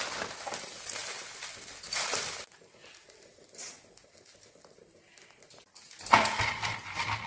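Spatula stirring and tossing cooked rice in a steel kadhai, scraping and rustling against the pan. It goes quiet about two and a half seconds in, then a louder spell of scraping and clatter follows for the last two seconds.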